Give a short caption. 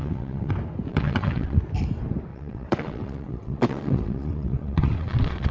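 Fireworks display.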